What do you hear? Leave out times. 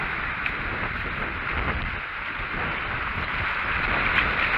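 Sea waves breaking and washing over a rocky, pebbly shore, with wind on the microphone.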